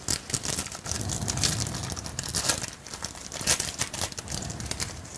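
Foil wrapper of a Topps baseball card pack being torn open and crinkled by hand: a faint, irregular run of crackles and rips, with the sharpest crackle near the end.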